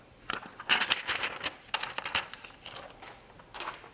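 Crinkling and crackling of the thin protective plastic on a replacement laptop LCD panel as it is handled and peeled off, in irregular bursts.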